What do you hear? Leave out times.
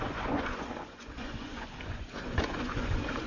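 Mountain bike descending a dry, loose dirt trail.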